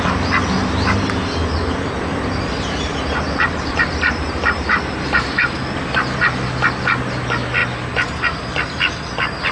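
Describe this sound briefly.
Mallard drake quacking.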